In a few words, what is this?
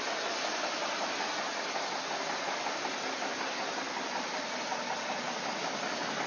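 car engine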